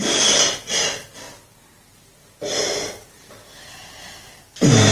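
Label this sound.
blowing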